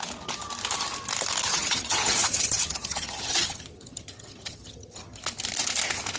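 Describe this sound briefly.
Clear cellophane wrapping crinkling as it is pulled off a packaged table tennis rubber, coming and going with short pauses.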